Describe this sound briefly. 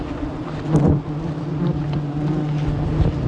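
A swarm of hornets (ong vò vẽ) buzzing in a steady, low drone close around their nest as it is being taken. Frequent short knocks and rustles of handling sound close by.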